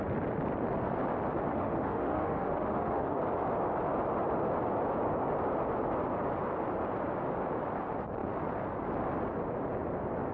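Wind buffeting the microphone aboard a moving lake boat: a steady, loud rushing noise with no clear engine note.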